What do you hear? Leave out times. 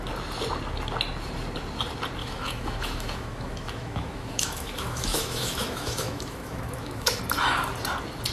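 Close-miked slurping and wet chewing of wide flat noodles: many short sucking slurps and lip smacks scattered irregularly, a few with a brief whistling tone, over a steady low hum.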